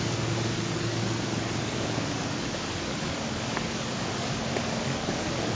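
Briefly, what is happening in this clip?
Waterfall's steady rushing water, an even hiss-like roar with no breaks.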